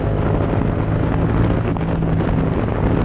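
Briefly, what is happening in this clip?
Yamaha MT-07's parallel-twin engine running at road speed under heavy wind rush, its pitch shifting up and down several times with throttle and a gear change.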